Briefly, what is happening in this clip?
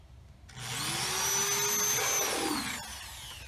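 Handheld power drill boring a hole through the side of a plastic bucket.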